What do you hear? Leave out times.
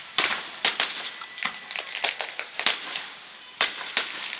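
Aerial fireworks shells bursting overhead.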